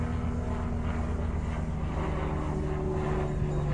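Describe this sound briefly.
British Seagull Model 40 Featherweight outboard, a single-cylinder two-stroke, running while its throttle is worked on a newly fitted cable.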